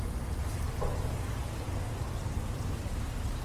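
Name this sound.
ambient rumble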